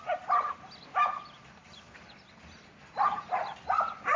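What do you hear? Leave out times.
Dogs barking and yipping in many rapid, overlapping calls.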